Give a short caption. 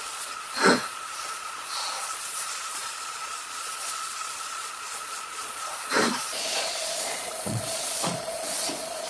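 Soft steady hiss of a cloth rubbing wax polish into a wooden corner joint, with a few light knocks in between.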